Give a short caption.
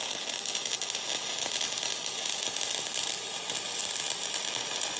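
Electric welding arc crackling steadily without a break.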